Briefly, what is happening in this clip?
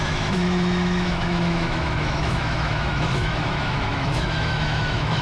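Race car engine heard from inside the stripped cockpit, running continuously under load.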